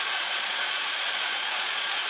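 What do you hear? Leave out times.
Corded electric drill driving a grain mill, running steadily with a whine as malted grain is crushed in the mill.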